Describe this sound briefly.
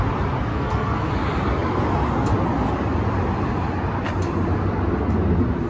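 Steady low rumble of a motor vehicle engine, with a few faint clicks.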